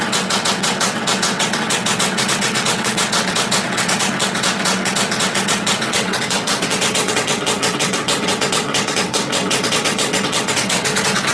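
Single-cylinder two-stroke Bultaco engine running steadily at about 2,400 rpm, a fast even run of firing pulses.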